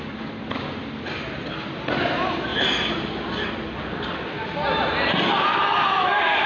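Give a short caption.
Karate kumite bout in an echoing sports hall: a few sharp thuds.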